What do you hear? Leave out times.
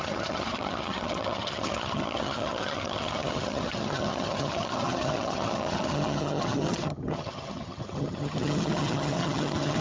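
Heavy rain pouring down, a dense steady hiss of rain on the street and roofs, heard from a phone held out of a window into the downpour.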